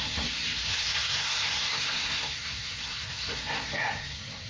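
Water from a kitchen faucet running and splashing onto a frying pan being rinsed in a stainless-steel sink, a steady hiss.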